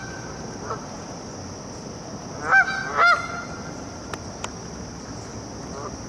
geese honking honk
Canadian geese honking in river with crickets and fish jumping. City BG noise with overhead subway train pass in distance.
Channel.
crickets, geese, squawk, subway